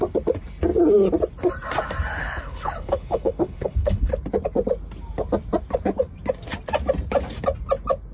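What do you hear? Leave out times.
Shamo gamecock clucking in quick runs of short notes.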